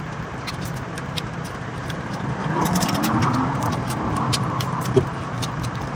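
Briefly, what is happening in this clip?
Cooked crab shells being cracked and picked apart by hand.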